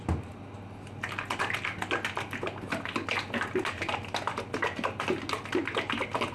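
Lidded plastic container of egg and yogurt sauce shaken hard to mix it: a quick run of rattling knocks, several a second, starting about a second in after one single knock.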